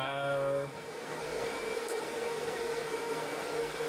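HPE DL560 Gen10 rack server's cooling fans running with a steady drone and a few steady whining tones. A short held vocal "uhh" sounds in the first second.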